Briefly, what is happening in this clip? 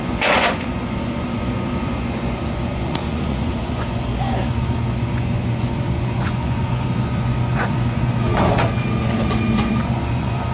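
A vehicle engine running steadily, its pitch shifting a couple of times.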